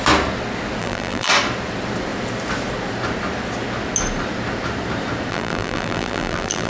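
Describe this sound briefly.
Cooking utensils and dishes clattering.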